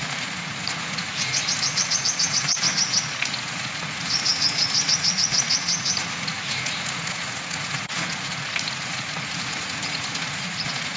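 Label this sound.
sunbird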